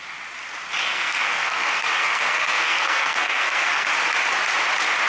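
Crowd applause, many hands clapping. It fades in faintly, rises about a second in, then holds steady.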